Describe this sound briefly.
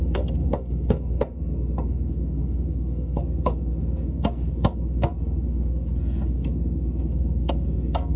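Claw hammer striking the steel hold-fast rods and their fixings on a timber door frame: a string of sharp, ringing blows in irregular bunches, over a steady low hum.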